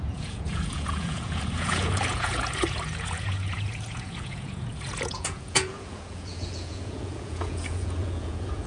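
Water poured from a metal bucket into a large empty iron cauldron, splashing hard on the metal and then tapering off around four and a half seconds in. A single sharp knock follows about a second later.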